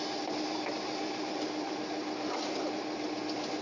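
Small-block V8 of a 1988 GMC one-ton pickup idling steadily, heard from inside the cab, with a few light clicks about half a second in, just before one second and again past the halfway point.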